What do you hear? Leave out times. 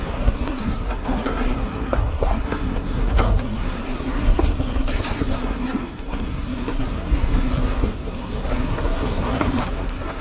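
Polygon Siskiu T7 full-suspension mountain bike rolling fast down a dirt trail: wind rushing over the camera microphone and a steady rumble of knobby tyres on dirt, with scattered knocks and rattles from the bike over bumps.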